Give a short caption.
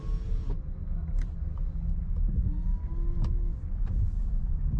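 Volkswagen ID. Buzz Cargo electric van rolling slowly over cobblestones, heard inside the cabin as a steady, uneven low rumble from the tyres and suspension.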